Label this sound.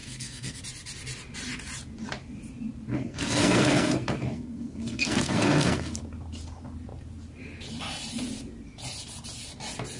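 charcoal drawing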